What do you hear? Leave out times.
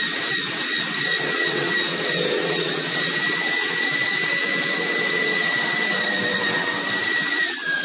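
A high-speed electric power tool carving wood, running with a steady high whine that dips in pitch several times.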